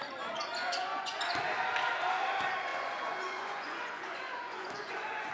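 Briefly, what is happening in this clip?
Live court sound of a basketball game in a gym: the ball bouncing on the hardwood, shoe squeaks and players' and spectators' voices ringing in the hall.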